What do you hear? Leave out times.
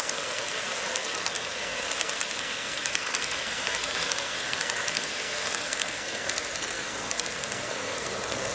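N-gauge model trains running on the layout's track: a steady whir of small motors and wheels on the rails.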